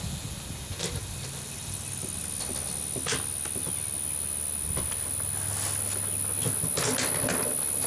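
A sharp click about two and a half seconds in and a quick run of clicks near the end, over a steady low hum with a high whine that cuts off suddenly just before the end.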